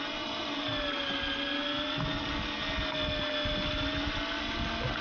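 Electric deep-drop fishing reel winding in line with a fish on, its motor giving a steady whine whose pitch wavers slightly, over a low, uneven rumble.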